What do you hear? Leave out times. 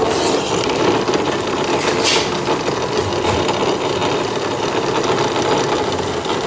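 Paper-core labeling machine running.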